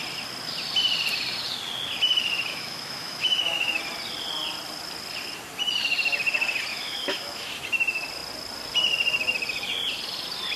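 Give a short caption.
Outdoor wildlife ambience of insects and birds calling.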